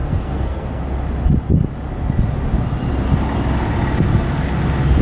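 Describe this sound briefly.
WDG-4D diesel-electric locomotive's 16-cylinder EMD 710 two-stroke engine running as it approaches at the head of a container freight train, its rumble growing a little louder.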